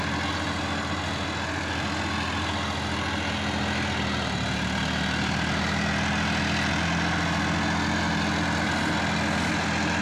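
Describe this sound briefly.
Sonalika DI-50 RX tractor's diesel engine running steadily under load as it pulls a working rotavator through dry paddy stubble.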